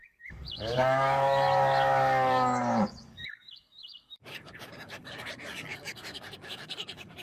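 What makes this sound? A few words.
animals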